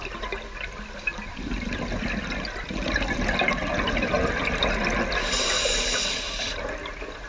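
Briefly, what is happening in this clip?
Scuba diver breathing through a regulator underwater.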